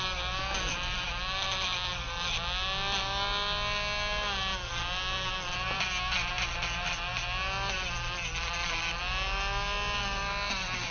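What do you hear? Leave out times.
Cordless rotary nail grinder with a sanding drum running and grinding down a dog's toenails.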